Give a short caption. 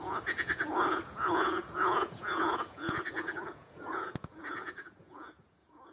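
Frogs croaking.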